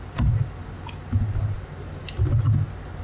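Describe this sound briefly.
Irregular clicks and light knocks from a laptop's keys and mouse being worked, about seven in all.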